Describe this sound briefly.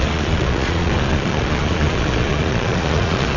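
Freight train cars, mostly covered hoppers, rolling past at speed: a steady rumble of steel wheels on rail.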